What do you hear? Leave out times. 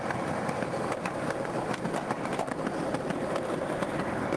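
Skateboard wheels rolling over rough concrete: a steady gritty rumble with small clicks and crackles all through.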